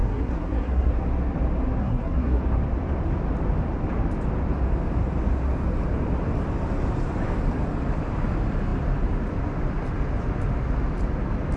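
Steady city street noise: a continuous wash of traffic and urban background, strongest in the low end.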